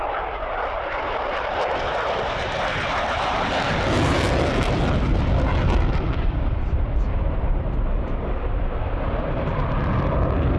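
F-16 fighter jet flying past with its jet engine running hard. The noise is a rushing hiss that swells to a peak about four and a half seconds in, then gives way to a deep rumble that builds and holds.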